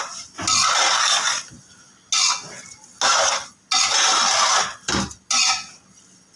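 Metal spoon scraping and stirring a thick mass of grated carrots in a large aluminium pot, about seven irregular scrapes against the pot's side and base. The carrots are being fried with sugar and oil (bhunai), stirred hard until the oil separates.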